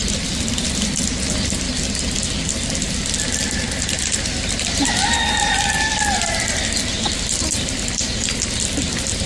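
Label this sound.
rooster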